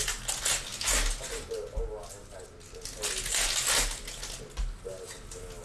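Foil trading-card pack wrapper crinkling and tearing as it is pulled open by hand, with the loudest crinkles about a second in and again about three and a half seconds in.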